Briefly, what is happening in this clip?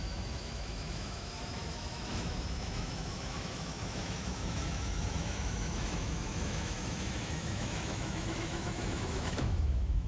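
Trailer sound-design riser: a dense noisy build over a low rumble.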